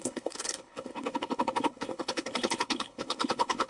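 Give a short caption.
Oil filter cutter slicing open the steel can of an ACDelco oil filter as the can is turned against the cutting wheel.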